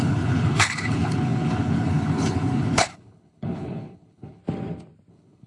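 Steady loud roar of foundry machinery with a faint steady hum and two sharp metal knocks, cutting off suddenly about two and a half seconds in. Then it is much quieter, with a few short rattling bursts as lumps of coal are handled in a metal pan.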